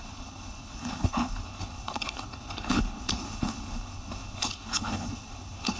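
Three sharp clicks, evenly spaced about a second and a quarter apart, over soft rustling handling noise.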